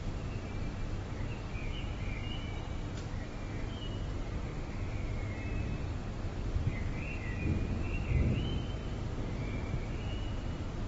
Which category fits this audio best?
Soundscapes > Nature